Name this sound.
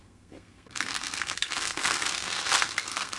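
snack packaging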